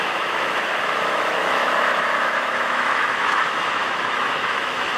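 Motorcycle under way at a steady cruising speed: its engine runs with a steady note beneath a constant rush of wind and road noise, swelling slightly in the middle.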